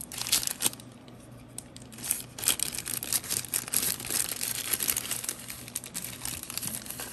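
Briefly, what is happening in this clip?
Thin tissue paper crinkling and rustling in irregular bursts as a pair of glasses is unwrapped from it by hand.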